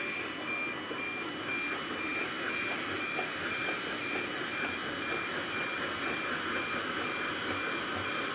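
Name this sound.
steam locomotive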